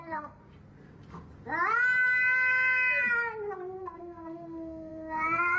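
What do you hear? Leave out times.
A grey cat yowling in long, drawn-out wails that rise and fall in pitch, three in a row with short breaks between them.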